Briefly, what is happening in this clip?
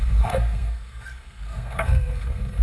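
Irregular knocking, rubbing and rumbling on a kayak-mounted action camera while the kayak is being handled or carried.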